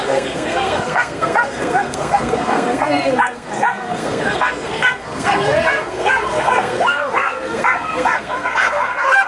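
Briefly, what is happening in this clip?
Many harnessed sled dogs barking and yipping together in a dense, overlapping chorus of short rising-and-falling calls.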